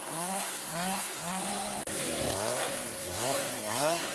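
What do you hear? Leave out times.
Petrol chainsaw cutting into a wooden log, its engine revving up and dropping back again and again.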